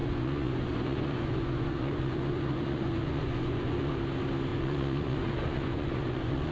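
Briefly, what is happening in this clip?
Motorcycle engine running at a steady cruising speed, holding one constant note, over a continuous rush of wind and road noise.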